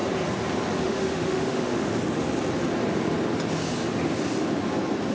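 Steady, loud rumbling roar of a commercial kitchen's equipment, unbroken throughout, with a faint hum underneath.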